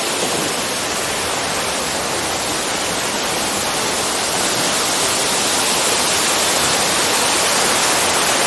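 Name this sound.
waterfall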